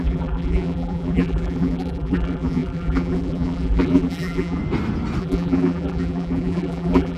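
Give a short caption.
Passenger coaches of a Pakistan Railways train rolling past, their wheels clicking over the rail joints over a steady low rumble.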